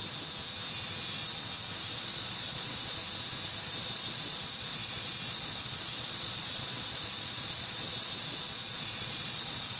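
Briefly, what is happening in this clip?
Angle grinder running with a steady high whine, its abrasive disc grinding the face of an old engine valve.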